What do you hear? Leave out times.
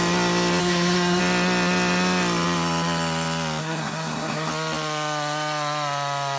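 BSC Power petrol chainsaw, a two-stroke engine, revving and cutting through a log. The engine pitch drops and wavers under load in the cut and rises again when it frees up.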